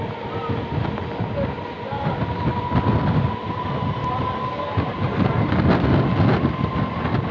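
An EMU electric local train running along the track, heard from its open doorway: a continuous rumble of wheels on rails, with a thin steady whine above it.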